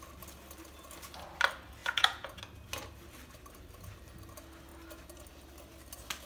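Handling noises of a compression tester being moved and fitted into the next spark plug well: a few sharp clicks and knocks about one and a half to two and a half seconds in, then fainter ticks, over a steady low hum.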